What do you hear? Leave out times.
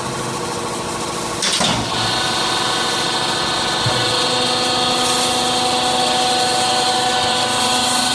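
Hydraulic drum-crusher press running with a steady motor-and-pump hum.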